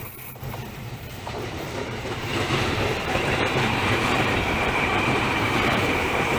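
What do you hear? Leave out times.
Seibu 2000 series electric commuter train, two sets coupled, passing close on a curve: steady wheel-and-rail running noise with a clatter.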